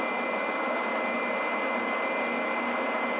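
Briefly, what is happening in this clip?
WEN 6524 oscillating belt and spindle sander running with its sanding belt fitted: a steady motor hum with a high whine while the belt tracking is watched.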